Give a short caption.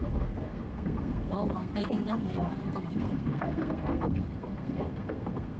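Men talking among themselves over water moving against the hull of a small open boat, with some wind on the microphone.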